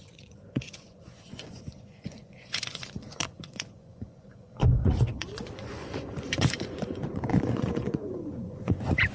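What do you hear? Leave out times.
Car keys jangling, with a string of clicks and knocks from the key fob and cabin controls of a 2020 BMW X6 being handled.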